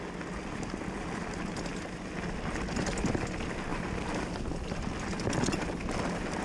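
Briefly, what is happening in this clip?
Wind rushing over the microphone and a Boardman mountain bike's tyres running fast over a rough gravel and dirt path on a descent, with frequent sharp rattles and knocks from the bike over the bumps.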